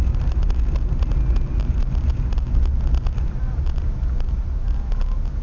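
Loud low vehicle rumble, with frequent short knocks and rattles throughout.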